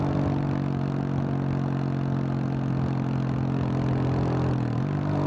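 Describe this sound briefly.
2021 Husqvarna 701 Supermoto's single-cylinder engine, breathing through a Wings aftermarket exhaust, running steadily at road speed.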